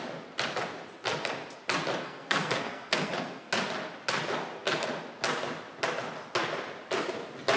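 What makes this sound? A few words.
thuds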